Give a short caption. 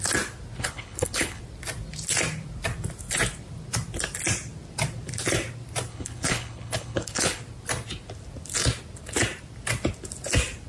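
Slime cubes popping out of a flexible silicone honeycomb mold as they are pressed out cell by cell.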